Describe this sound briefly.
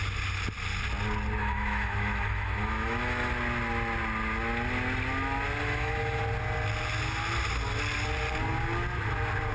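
Opel Manta drift car with a BMW M3 engine swap, heard from a mount on the car's body: the engine revs rise and fall again and again through the corners.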